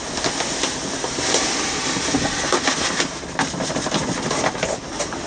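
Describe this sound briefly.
Vermiculite granules pouring from a plastic bag onto a bed of vermiculite.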